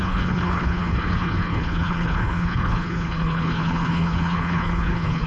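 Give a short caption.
Snowmobile engine running steadily while riding.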